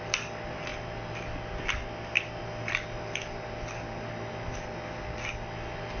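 Hand-twisted black pepper grinder crunching peppercorns, a short gritty rasp about twice a second with each twist.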